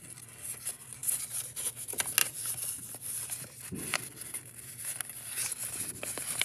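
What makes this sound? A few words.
paper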